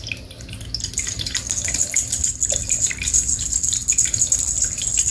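A cat playing with a feather wand toy on a hardwood floor: a run of irregular small clicks and rustles as it bats and bites at the feathers. They grow busier from about a second in, over a faint steady hum, and cut off just before the end.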